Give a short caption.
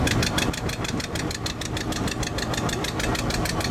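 Diesel locomotive engine running under load as it hauls the train, heard close up from the carriage behind, with a fast, even beat throughout.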